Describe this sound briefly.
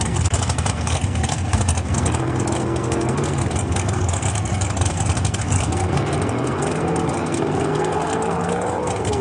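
Drag racing engines running in the pit lanes, a steady loud rumble.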